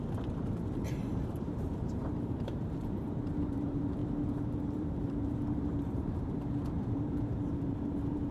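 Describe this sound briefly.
Steady cabin noise of an Airbus A340-600 on approach: a constant rush of airflow and engine noise with a low hum that fades in and out.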